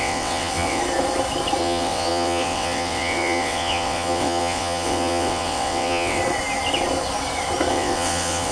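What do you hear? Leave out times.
Forest ambience: small birds giving short, scattered chirping calls over a steady drone of insects.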